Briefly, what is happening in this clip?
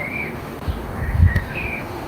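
Outdoor birds calling: small birds chirping on and off.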